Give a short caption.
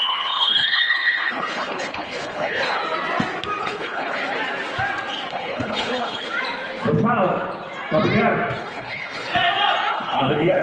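Spectators and players talking and shouting in a large roofed court, their voices echoing, with a basketball bouncing on the court floor during play.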